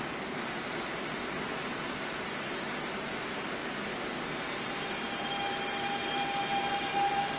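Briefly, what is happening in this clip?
Daegu Metro Line 1 subway train pulling out of the station: a steady rumble of wheels on rail with an electric whine that climbs in pitch as the train speeds up and away.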